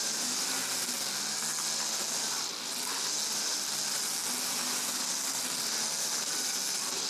SQN, Brasília, DF, Brasil - cutting grass
Workers cutting grass.